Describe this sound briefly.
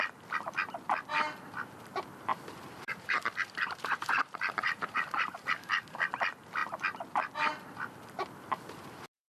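Mallard ducks quacking in a dense, continuous chorus.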